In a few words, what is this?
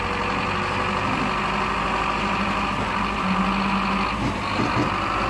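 tractor engine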